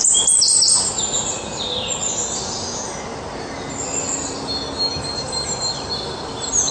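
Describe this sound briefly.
Birds chirping in bouts of rapid, high trills.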